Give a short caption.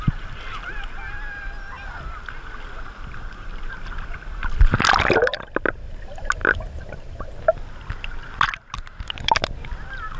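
Sea water sloshing and splashing around a waterproof action camera at the surface, muffled by its housing.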